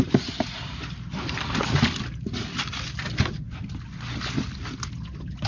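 Wet fish being shifted by hand inside a styrofoam cooler: scattered slaps, knocks and wet rustling over a steady low rumble.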